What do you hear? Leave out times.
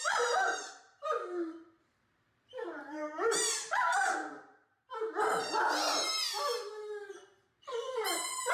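Great Dane puppy howling: several long howls in a row with short pauses between them, each wavering up and down in pitch.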